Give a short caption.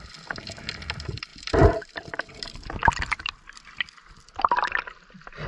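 Underwater sound picked up by a submerged camera.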